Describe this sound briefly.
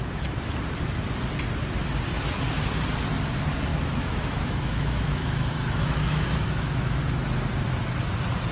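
Cars and motorbikes driving slowly through a flooded street: engines running under a steady wash of splashing water.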